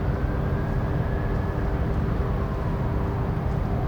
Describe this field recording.
Quiet night time, in a usually very crowded intersection. Dogs barking and an ambulance passing by.